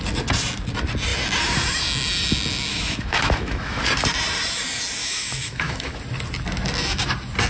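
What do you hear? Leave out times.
A pry tool scraping and rubbing along the edge of a laptop LCD panel while the adhesive strips under the screen are pulled free, with a few sharp clicks.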